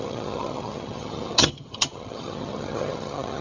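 Steady hall ambience of an indoor boat show, a murmur of distant voices, broken by two sharp knocks close together a little under one and a half seconds in.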